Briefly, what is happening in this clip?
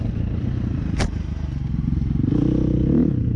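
KTM enduro dirt bike engine under way on a tight trail, revving up and down over and over as the throttle is opened and shut.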